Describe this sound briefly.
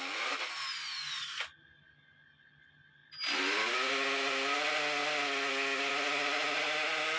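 Hand-held electric drill boring into an aluminium sheet.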